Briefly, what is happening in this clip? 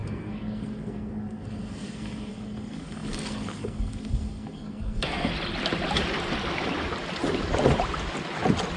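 A low, steady hum from an electric trolling motor, with scattered clicks and knocks from rod, reel and handling.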